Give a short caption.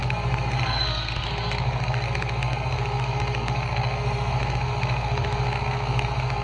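Diesel engine of a Cat 226B skid steer loader running steadily, heard from underneath among the hydraulic hoses.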